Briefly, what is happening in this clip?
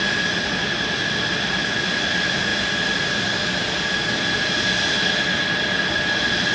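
Mitsubishi F-2 fighter's F110 turbofan engine running on the ground at a steady setting: a high, unchanging whine over a broad rushing noise.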